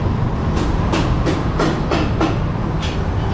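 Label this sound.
traffic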